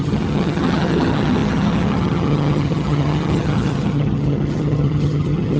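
Wind rumbling on the microphone, a steady low noise.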